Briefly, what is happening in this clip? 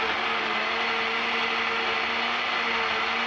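Electric blender motor running at a steady speed, churning a liquid chocolate cake batter of oil, milk, eggs and cocoa in its jug.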